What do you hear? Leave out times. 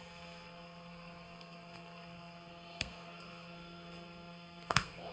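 Steady electrical hum under a few short, sharp metal clicks from circlip pliers and a steel circlip being worked into an aluminium Warn free-wheeling hub.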